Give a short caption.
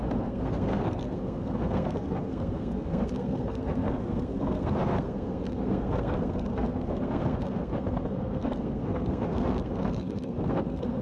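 Wind rushing over a handlebar-mounted camera's microphone on a road bike at race speed, with a steady low drone and frequent small knocks and rattles.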